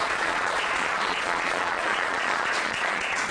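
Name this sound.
applause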